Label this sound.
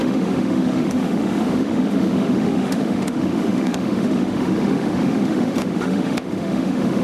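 mechanical drone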